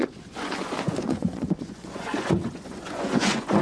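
Shovelfuls of dirt and clods dropping into a grave and landing on a small casket lid, in several irregular bursts; the loudest come about two and a half and three and a half seconds in.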